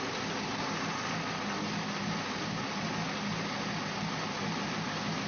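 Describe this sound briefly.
International 6.9L IDI V8 diesel engine running at idle.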